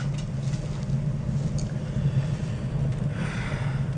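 Steady low hum of room ambience, with a few faint clicks at the start and a soft breath about three and a half seconds in.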